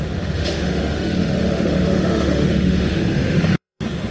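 Low, steady engine rumble of a motor vehicle, growing louder over the first few seconds and cutting out for a moment near the end.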